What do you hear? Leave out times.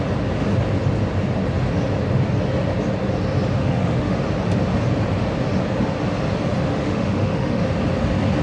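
Metra commuter train running along the mainline, heard from inside the cab car: a steady rumble of wheels on rail with a faint steady hum.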